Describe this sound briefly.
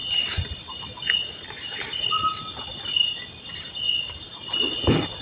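Night insect chorus: crickets and other insects trilling steadily, with a regular pulsing chirp under high continuous tones. A few brief rustles break in.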